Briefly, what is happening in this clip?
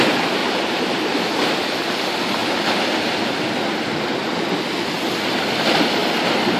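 Small sea waves washing in and breaking around shore rocks.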